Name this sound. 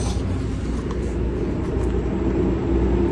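knock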